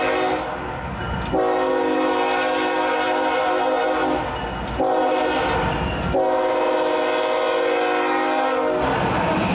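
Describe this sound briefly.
Diesel freight locomotive's multi-chime air horn blowing a long series of blasts, mostly long with a few short ones, sounding for road crossings as the train approaches.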